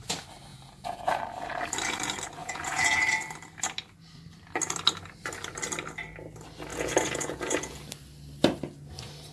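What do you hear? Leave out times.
Kitchen prep sounds: rustling and clattering as ingredients go into a stainless steel pot.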